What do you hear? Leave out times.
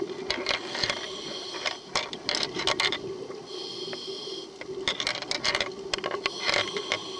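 Underwater recording of a scuba diver breathing through a regulator.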